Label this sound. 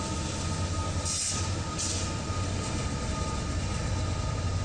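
freight train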